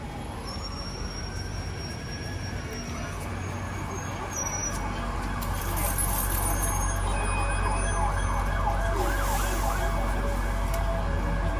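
An emergency vehicle's siren wailing, rising and falling in pitch over street traffic. A low traffic rumble grows louder about four and a half seconds in.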